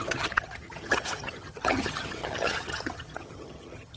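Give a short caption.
A dog wading in a shallow muddy puddle, the water sloshing and splashing irregularly around its legs.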